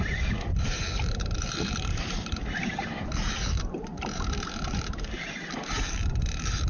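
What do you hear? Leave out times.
Spinning reel being cranked in spurts against a large fish on light tackle, its gears whirring and rasping as line is gained.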